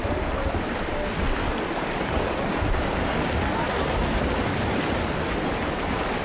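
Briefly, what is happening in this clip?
Fast river current rushing and splashing close around a kayak, with paddle strokes in the water.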